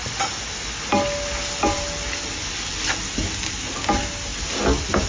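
Wooden spatula stirring flour into frying onions and peppers in a nonstick pan: a steady low sizzle under a series of short knocks and scrapes of the spatula against the pan. The flour is being fried with the vegetables to thicken the sauce.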